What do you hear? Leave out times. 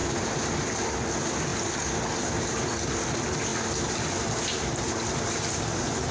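Water churning and splashing steadily around a horse swimming in a narrow equine swimming pool, with a steady low hum underneath.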